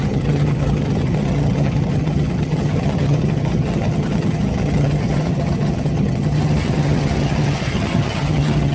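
A dense barrage of daytime fireworks going off in rapid, overlapping bangs that merge into one continuous rolling crackle, loud throughout.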